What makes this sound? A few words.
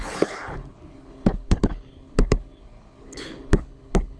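computer clicks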